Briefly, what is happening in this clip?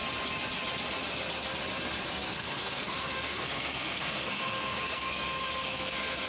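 Portable steam engine belt-driving a circular sawmill: a steady mechanical din of the running engine and mill machinery with a steady high whine.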